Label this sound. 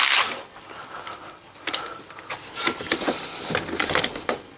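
ratchet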